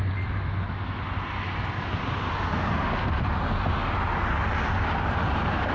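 Steady rushing noise with a low hum underneath, swelling a little in the second half, like traffic or wind on an outdoor microphone.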